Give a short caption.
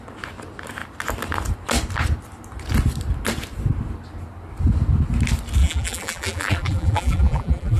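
Tape-laminated paper crinkling and crackling as paper-doll pieces are handled and peeled apart, with a few sharp clicks standing out.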